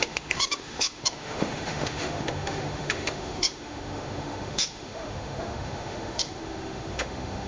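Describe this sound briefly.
Scattered light clicks and rustles as a black puppy plays with a small rubber ball on dry grass, over a low steady hum.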